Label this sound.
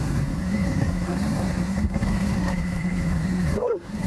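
snowmobile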